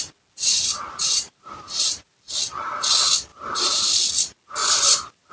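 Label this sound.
safety razor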